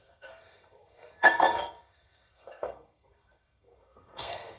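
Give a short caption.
Metal chain of a weighted dip belt clinking as a 10 kg plate is loaded onto it and the belt is fastened round the waist.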